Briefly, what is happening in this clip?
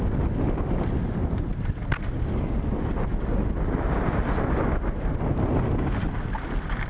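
Wind buffeting the action camera's microphone as a mountain bike is ridden fast on a dirt trail, with tyre noise and scattered clicks and rattles from the bike over rough ground.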